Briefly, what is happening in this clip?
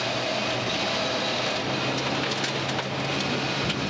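Inside the cabin of a 1988 VW GTI rally car driving on gravel: the engine runs at steady revs under a constant rush of tyre and gravel noise, with scattered clicks of stones striking the car.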